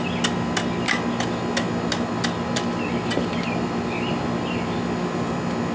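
A hoe blade tapping down loose cold-patch asphalt: quick light taps, about three a second, that stop about halfway through, over a steady low hum.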